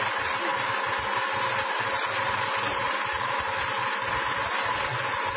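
Small engine of a drum concrete mixer running steadily, a constant mechanical drone with a fast, even low pulse.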